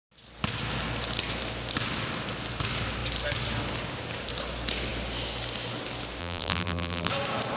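A basketball bouncing on an indoor court floor in several sharp, irregularly spaced bangs during a game, over players' voices and a steady, echoing gym din.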